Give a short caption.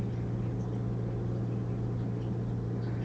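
Steady low background hum of a shop interior, even throughout, with no voices over it.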